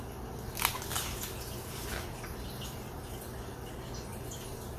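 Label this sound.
book page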